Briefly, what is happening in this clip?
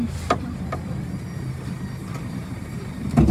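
City bus heard from inside the passenger cabin.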